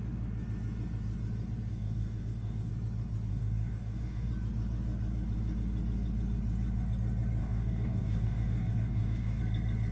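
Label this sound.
car engine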